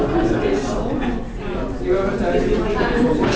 Alt-Urfahr, Linz, Österreich - konditorei jindrak
konditorei jindrak, Hauptort. 35, 4040 linz
Linz, Austria, 18 January 2015